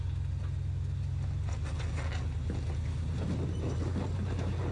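Engine of a lifted 1990 Chevy half-ton Z71 pickup on 40-inch tires, running in a steady low rumble as the truck crawls over rock. Short crackling noises come and go over the rumble from about two seconds in.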